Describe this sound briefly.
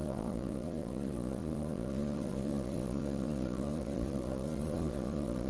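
Steady low hum made of several held low tones.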